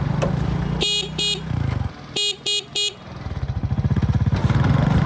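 Motorcycle engine running on the move, with an electric horn giving two short beeps and then three quick beeps about two and a half seconds in. The engine sound drops away around the beeps and picks up again about three and a half seconds in.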